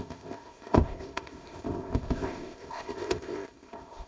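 Plastic dashboard trim of a 2011 Ford F-150 being pressed and snapped back into place. There is a sharp snap about a second in and a lighter click just after, then plastic rubbing and scraping as the panel is worked into its clips.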